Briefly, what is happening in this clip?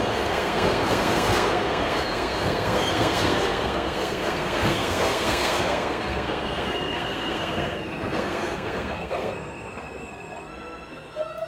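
New York City Subway R160 train pulling into an underground station.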